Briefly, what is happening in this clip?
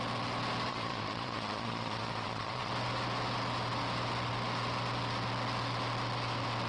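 Light airplane's engine running with a steady, loud drone, heard from inside the cockpit.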